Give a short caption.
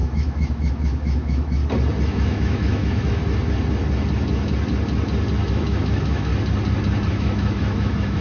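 Samsung front-loading washing machine running, its drum motor humming steadily with a fast even pulse.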